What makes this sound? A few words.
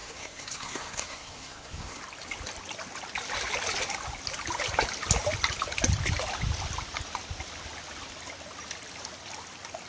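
river water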